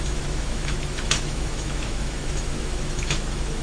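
Computer mouse clicking: two sharp clicks about two seconds apart, with a few fainter ticks, over a low steady hum.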